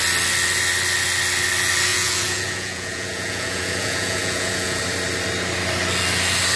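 Used inverter-drive rotary compressor running at high speed on a VFD: a steady mechanical hum with a few fixed tones. The owner suspects that at this speed it is slugging on liquid refrigerant.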